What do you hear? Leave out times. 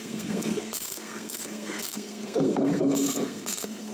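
Stick (arc) welder tacking a seam on a concrete mixer drum's steel shell: short, irregular crackles as the arc is struck again and again, over a steady faint hum.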